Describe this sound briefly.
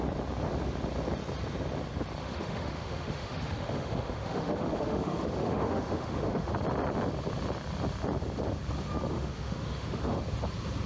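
Four Wright R-1820 radial engines of a B-17 Flying Fortress running as the bomber taxis past, loud and steady, with a few short high squeaks.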